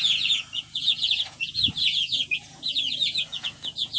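A flock of young chickens peeping: many short, high, downward-sliding peeps overlapping one another without pause.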